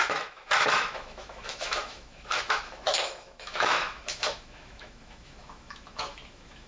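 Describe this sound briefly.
Dog pawing and nosing a wooden treat-puzzle board with plastic pieces on a laminate floor: irregular clattering and knocking of wood and plastic.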